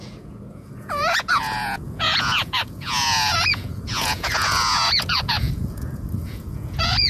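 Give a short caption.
Nestling songbirds in the nest giving repeated short, rough begging calls in quick bursts.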